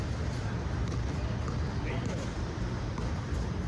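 Basketballs bouncing on an outdoor court, a few sharp thumps about two and three seconds in, with the faint voices of players and a steady low background rumble.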